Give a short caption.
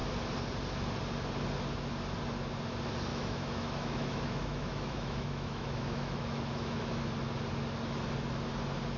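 Single-engine propeller airplane's engine and propeller droning steadily in flight, heard from inside the cockpit.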